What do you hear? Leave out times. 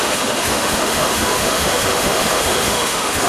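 Air-cooled Volkswagen flat-four engine running loudly and steadily on a test stand through bare header pipes with no muffler, its firing pulses plain. It is the engine's first run, its carburetor not yet fully assembled.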